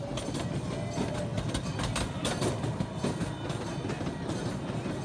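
Open-sided ride train car rolling along its track: a steady rumble with frequent sharp clacks and rattles from the wheels and car.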